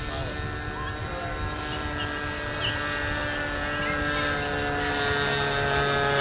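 80 mm electric ducted fan of a Freewing L-39 Albatros RC jet with its throttle cut, giving a faint multi-tone whine that sinks slowly in pitch as the jet glides in to land. A lower tone joins it near the end, and a bird chirps about once a second behind it.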